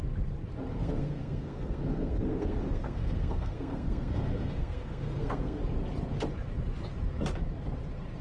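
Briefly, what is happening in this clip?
Outboard motor idling as a steady low rumble.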